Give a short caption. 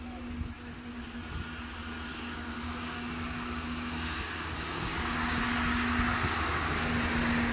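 CrossCountry Class 170 Turbostar diesel multiple unit running past, its underfloor diesel engines giving a steady hum over a low rumble of wheels on rail.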